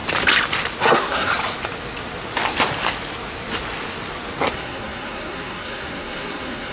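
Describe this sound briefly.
Mosquitoes whining in a steady faint drone.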